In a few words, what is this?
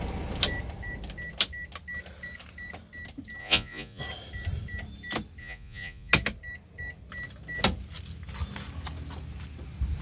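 car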